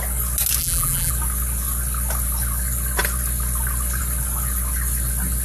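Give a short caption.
Small metal lock parts clicking against a pin tray and tools as a disassembled lock is sorted.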